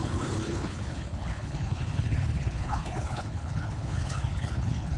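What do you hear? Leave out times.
Busy street ambience: a steady low rumble of motorbike and traffic noise, with people talking over it.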